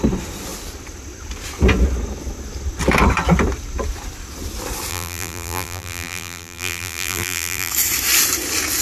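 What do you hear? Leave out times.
Camping gear being handled and unloaded from a pickup truck's bed: irregular knocks, thumps and rustling of bags and equipment.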